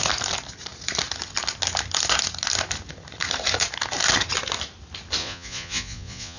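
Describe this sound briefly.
Yu-Gi-Oh! booster pack wrapper being torn open and crinkled in the hands, in two spells of loud crinkling.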